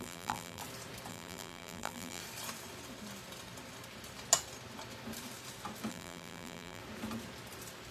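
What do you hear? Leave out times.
Chopsticks clicking and scraping against a frying pan as Spam slices are turned and lifted out, over a faint sizzle.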